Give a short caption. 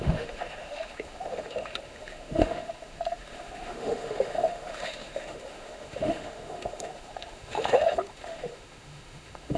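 Muffled underwater water sound: gurgling and sloshing.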